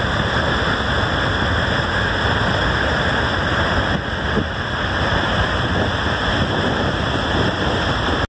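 Steady, loud rush of a high-pressure water jet blasting from a dam outlet pipe into a cloud of spray. It cuts off abruptly near the end.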